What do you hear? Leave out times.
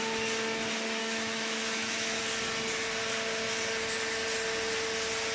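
Horizontal cardboard baler running: a steady machine hum with two held tones over an even rushing hiss.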